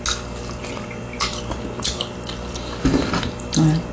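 Close-up mukbang eating sounds: a few sharp wet clicks and smacks about a second apart, from mouth and utensils over a meal with soup, and a brief low hum near the end.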